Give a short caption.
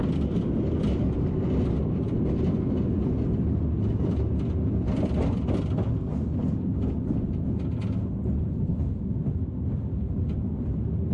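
Roller coaster train running along its track, heard from on board as a loud, steady rumble of wheels on rail.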